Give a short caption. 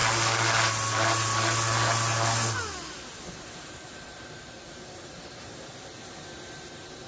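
Hand-held electric orbital sander spinning up and sanding a steel car door panel, with a steady motor whine and the hiss of the pad on the surface.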